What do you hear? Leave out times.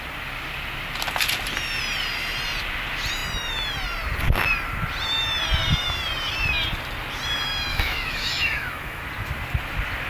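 Kittens mewing over and over in short, high-pitched calls that fall in pitch, coming in quick runs.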